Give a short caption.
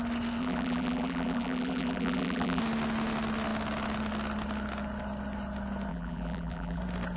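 A motorcycle engine running on the move, with wind rushing over the microphone.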